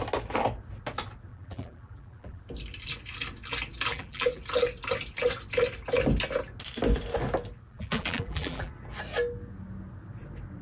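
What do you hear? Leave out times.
Kitchen handling sounds while making a smoothie: a scoop scraping and clicking in a powder tin, packaging rustling and liquid poured into a plastic blender jar, as a busy run of short clicks and rustles with a few brief pauses.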